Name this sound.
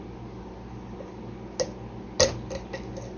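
lock pick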